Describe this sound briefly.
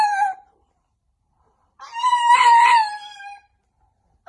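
Pug howling.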